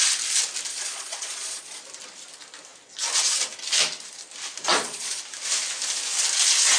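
Plastic protective wrap and tape being pulled off a new microwave's door, rustling and crinkling in bursts, with a sharp snap about five seconds in.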